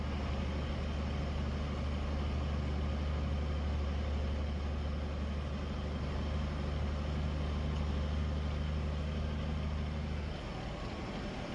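Big Ford tractor's diesel engine running steadily under way, heard from inside the cab. Its deep, even drone eases off about ten and a half seconds in.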